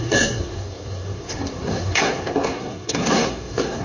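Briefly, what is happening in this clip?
Metal ladle stirring a masala in a pressure cooker.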